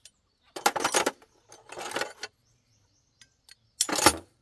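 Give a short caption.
Steel hand tools clanking and jangling as they are sorted and pulled from a metal toolbox.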